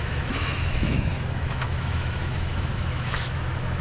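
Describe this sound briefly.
Pickup truck engine idling steadily, a low even hum.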